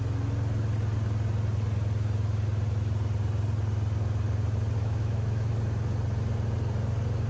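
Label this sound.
vehicle engine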